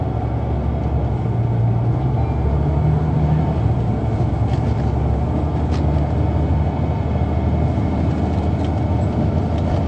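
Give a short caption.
Caterpillar C9 ACERT diesel of a 2004 Neoplan AN459 articulated transit bus, heard from on board, running steadily while the bus drives.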